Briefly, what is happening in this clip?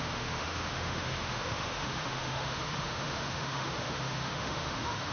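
Small spring-fed mountain stream running over rocks: a steady rush of water.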